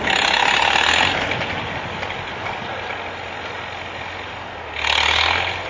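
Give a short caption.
Farmall 450 tractor plowing snow: a faint, steady low engine drone with three short, loud bursts of mechanical noise.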